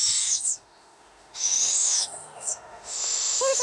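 Young owls giving raspy, hissing begging screeches, about three calls each under a second long with short gaps between. The owlets are hungry, not yet fed their breakfast.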